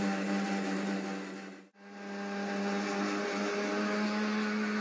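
Electric mixer grinder running, grinding soaked urad dal and rice into batter: a steady, loud motor hum that stops for a moment about two seconds in and then starts again.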